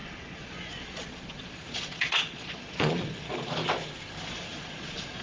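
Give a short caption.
A gas grill running with a faint steady sizzle, broken by a few sharp clicks and knocks.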